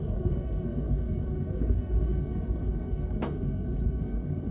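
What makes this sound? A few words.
gas forge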